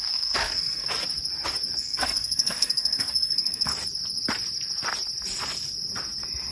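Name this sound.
footsteps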